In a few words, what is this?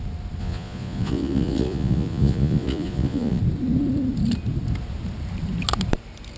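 wind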